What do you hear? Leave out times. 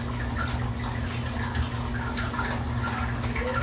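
Juvenile Nile monitor lizard chewing a toad: faint, irregular wet clicks and smacks, over a steady low electrical hum.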